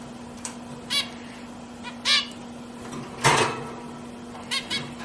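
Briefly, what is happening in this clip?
Zebra finches giving short nasal calls. The calls come one at a time at uneven intervals.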